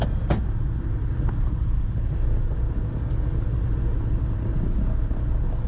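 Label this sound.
airplane engine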